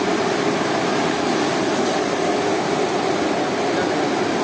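Air-conditioner units running steadily to chill a walk-in cold storage room: a constant whirring fan noise with a steady hum under it.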